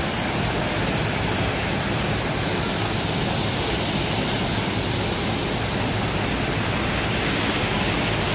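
Waterfall pouring off a sandstone ledge into its plunge pool, heard close: a loud, steady rush of falling water.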